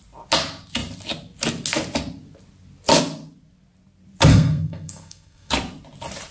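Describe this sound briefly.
Crunchy slime crackling and popping as hands squeeze and press into it: clusters of crisp clicks with softer squelching thuds.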